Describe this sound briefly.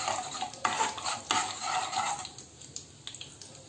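Steel spoon stirring and scraping cumin and mustard seeds around a metal kadai in hot oil, the tempering for pulihora.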